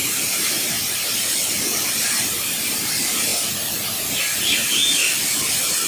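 Steady background hiss with no distinct event; a couple of faint, brief sounds come about five seconds in.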